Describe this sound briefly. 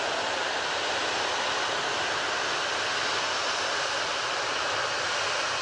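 Boeing 737-800's CFM56-7B turbofan engines running steadily at taxi power, a constant jet hum.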